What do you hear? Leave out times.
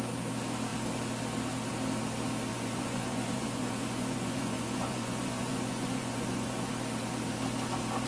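Steady low hum.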